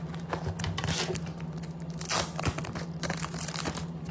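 Clear plastic packaging crinkling and being torn open by hand in irregular rustles, loudest about a second in and again around two and a half seconds in.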